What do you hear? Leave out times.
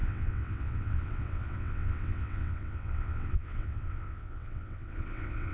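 Enduro motorcycle engine running steadily under way on a dirt track, heard from a camera mounted on the bike.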